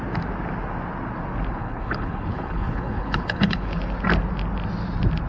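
Bicycle in motion: steady road and wind noise, with a quick run of sharp metallic rattles a little past three seconds in and one louder rattle about four seconds in.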